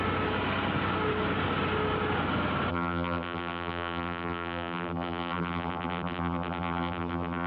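Diesel tractor engine running steadily under way, heard close up from the driver's seat.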